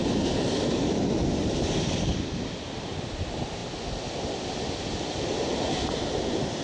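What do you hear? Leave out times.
Rough sea surf breaking and churning against rocks below, rising and falling in three big surges.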